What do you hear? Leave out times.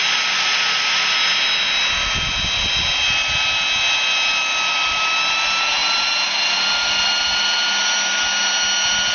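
Several vacuum cleaner motors wired in parallel off a Variac run together, giving a chord of high whines at different pitches.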